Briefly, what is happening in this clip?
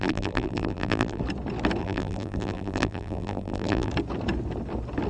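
Tramper off-road mobility scooter driving over a rutted chalk track: its tyres crunch and crackle over loose chalk and stones in a dense, continuous clatter over a steady rumble.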